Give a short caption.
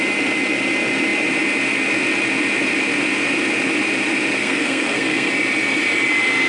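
Electric stand mixer running steadily, its wire whisk beating egg yolks and sugar in the bowl: an even motor whir with a thin, steady high whine.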